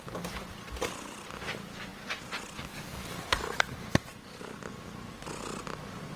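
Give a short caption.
Domestic cat purring steadily close to the microphone, with scattered sharp clicks and knocks over it.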